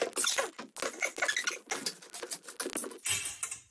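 Miele front-loading washing machine's rubber door seal being pressed and worked by hand onto the drum opening: a rapid run of scratchy rubbing and squeaky taps. Near the end the glass porthole door is swung shut with a short heavier rustle.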